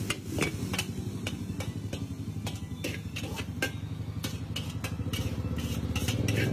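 Metal spatula clinking and scraping against a steel wok as a big batch of fried rice is stirred and scooped out, in irregular sharp knocks that come faster near the end. Under it runs a steady low drone.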